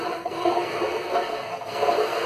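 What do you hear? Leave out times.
Carpet sweeper being pushed back and forth over carpet, its brush roll whirring and rattling as it picks up small bits of debris.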